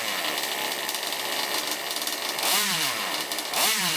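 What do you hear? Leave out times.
Clone Zenoah QJ 26cc single-cylinder two-stroke gas engine running steadily.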